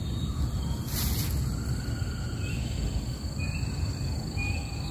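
Outdoor pine-forest ambience: insects shrilling steadily at a high pitch, a few short bird chirps, and a low rumble underneath, with a brief hiss about a second in. It cuts off suddenly near the end.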